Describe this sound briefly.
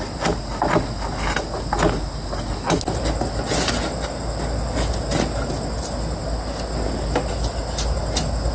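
Insects, likely crickets, trilling steadily at a high pitch.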